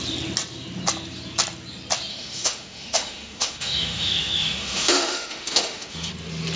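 A steel wire spider strainer knocking sharply against the rim of a metal kadai, about two knocks a second, to shake hot oil off freshly fried thattu vadai. About four and a half seconds in, a couple of metal clatters as the vadai are tipped into a stainless steel colander.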